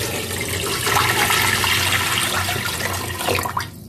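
Water being poured onto raw chicken pieces in a metal cooking pot: a continuous splashing pour that stops abruptly near the end.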